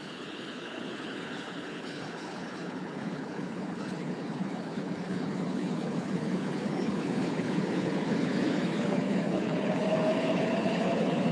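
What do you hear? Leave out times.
683-series electric multiple unit pulling out of a station and gathering speed past the platform.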